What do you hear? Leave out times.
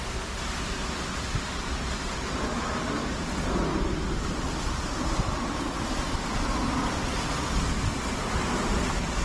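Steady rushing hiss of fountain jets spraying and splashing into a canal.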